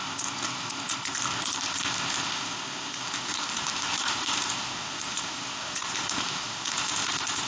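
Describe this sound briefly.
Typing on a computer keyboard: bursts of quick key clicks with short pauses between them.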